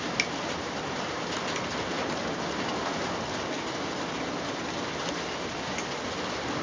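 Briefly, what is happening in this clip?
Steady rain falling, with a scattering of single louder drop ticks.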